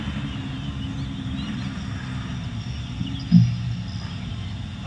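Outdoor ambience: a steady low rumble with a few faint, short bird chirps, and one brief low thud about three and a half seconds in.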